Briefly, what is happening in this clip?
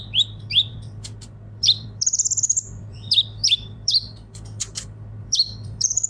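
Male Van Hasselt's sunbird (the 'kolibri ninja') singing persistently.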